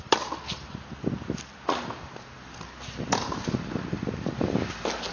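Tennis ball being hit back and forth in a rally on a hard court: sharp pops of racket strings on the ball and bounces, a loud one roughly every one and a half seconds with fainter ones in between.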